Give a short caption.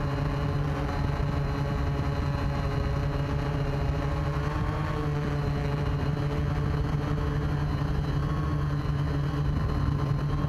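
Camera drone's electric motors and propellers humming steadily close to the onboard microphone as it lifts off and climbs. The pitch shifts slightly a couple of times.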